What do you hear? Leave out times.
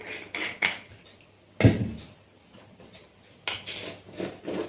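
Small spice jars being handled on a table.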